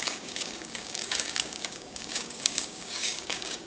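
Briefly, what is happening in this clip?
Clear plastic zip bags and translucent paper envelopes crinkling as they are handled and pulled apart.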